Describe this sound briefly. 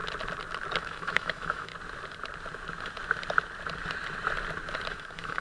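Steady rain, with many small drops tapping irregularly close to the microphone.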